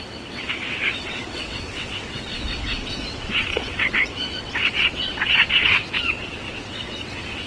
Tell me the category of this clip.
Soundscapes > Nature